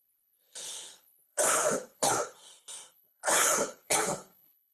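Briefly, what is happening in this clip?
A man coughing hard after a hit of smoke.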